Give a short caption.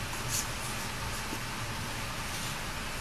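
Steady low room hum.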